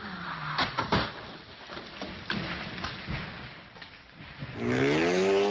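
A car approaching on a wet road crashes about half a second in: several loud impact bangs, then a few smaller knocks as debris lands. Near the end a different car's engine revs hard and loud as it accelerates.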